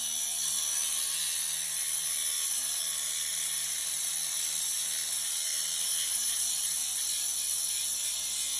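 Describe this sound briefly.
Angle grinder with a cut-off disc cutting into a metal disc lock: a steady, high-pitched grinding whine.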